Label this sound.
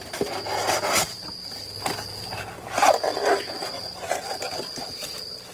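cricket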